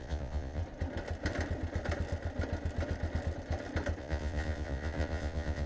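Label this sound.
motorcycle engine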